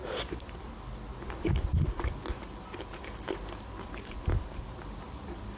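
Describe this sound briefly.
Close-up eating sounds of Milka ice cream with chocolate pieces being bitten and chewed.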